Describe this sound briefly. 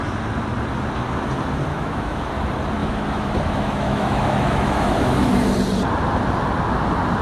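Steady road traffic on a dual carriageway: tyre noise and engine hum of passing cars and buses.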